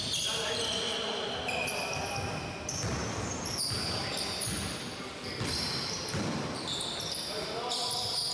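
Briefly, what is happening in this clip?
Basketball game on a hardwood gym floor: the ball bouncing and many short, high sneaker squeaks as players run, with players' voices echoing in the large hall.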